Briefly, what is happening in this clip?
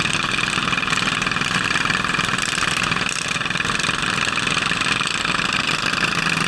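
Racing lawn tractor engines idling steadily at close range.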